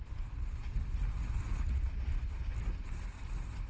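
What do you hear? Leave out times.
Wind buffeting the camera microphone as a windsurf board planes fast through foamy chop, with a steady rush and hiss of water and spray.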